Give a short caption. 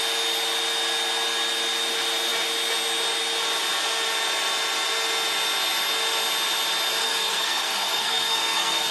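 CNC router's trim-router spindle running at speed while its bit cuts a shallow groove, about 3 mm deep, in PVC lumber: a steady high whine over the rasp of the cut.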